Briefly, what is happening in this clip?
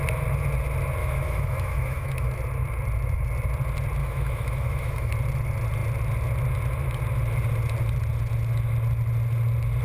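A vehicle moving at a steady speed: a constant low drone of engine and tyres, with wind noise on an exposed, rain-spattered microphone.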